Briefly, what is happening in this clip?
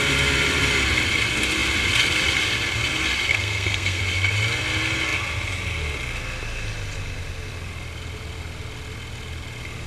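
Snowmobile engine running gently at low speed.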